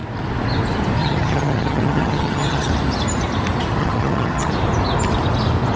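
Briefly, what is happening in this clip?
Outdoor background noise: a steady low rumble with small birds chirping now and then.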